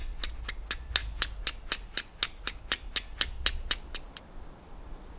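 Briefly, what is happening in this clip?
Flint struck repeatedly against a steel fire striker, Viking-style, to throw sparks onto tinder.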